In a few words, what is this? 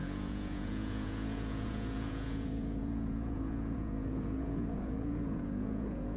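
UTV engine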